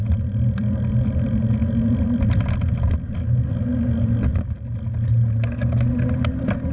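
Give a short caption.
Wind rumbling on the microphone of a handlebar-mounted camera on a moving bicycle, with scattered clicks and rattles from bumps in the path.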